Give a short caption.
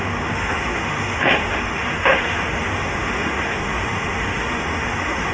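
Steady hiss of an old film soundtrack.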